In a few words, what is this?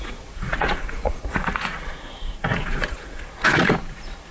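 footsteps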